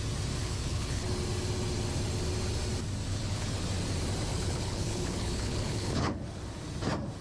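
Attack helicopter's rotor and turbine noise heard inside the cockpit: a steady, dense rush with a faint steady hum in the first three seconds. About six seconds in, a run of sharp, irregular bursts starts, roughly two a second.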